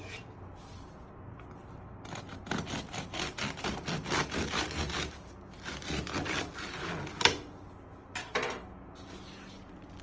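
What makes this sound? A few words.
bread knife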